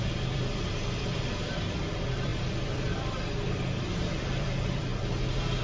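Steady low hum and hiss with no distinct events.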